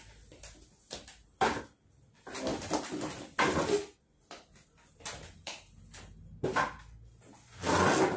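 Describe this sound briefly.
Irregular knocks, bumps and scrapes from a person moving about and handling a chair on a hard floor.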